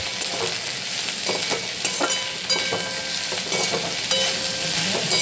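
Chopped vegetables sizzling in a hot metal wok as a metal spatula stirs and tosses them, with irregular clicks and scrapes of spatula on pan over the steady hiss.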